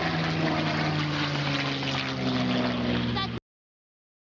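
Supermarine Spitfire flying overhead, its Rolls-Royce V12 engine and propeller running steadily. The sound cuts off suddenly to dead silence about three and a half seconds in.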